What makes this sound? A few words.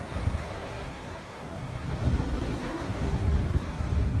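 ocean waves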